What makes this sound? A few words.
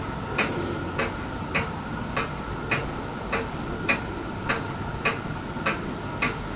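ticking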